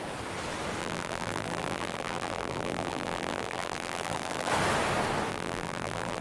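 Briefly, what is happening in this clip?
Ocean surf: waves breaking and washing up a shore.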